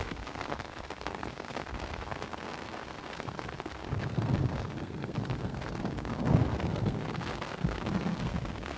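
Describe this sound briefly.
Steady rain falling on pavement and street, an even hiss of drops.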